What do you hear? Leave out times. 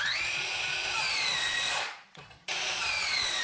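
Ryobi P508 18V brushless 7-1/4 in. circular saw cutting into a 2x4 in about six short runs. Each run, the motor whines up to speed.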